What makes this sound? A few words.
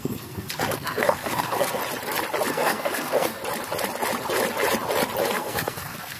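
water splashing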